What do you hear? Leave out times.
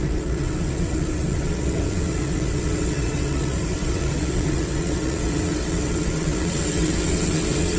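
Wood-Mizer LT70 sawmill's engine running steadily.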